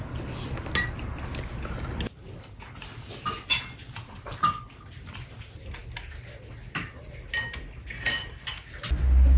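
Light clinks and taps of dishes and cutlery, scattered and irregular, the loudest about three seconds in, over a low hum that stops abruptly about two seconds in and comes back near the end.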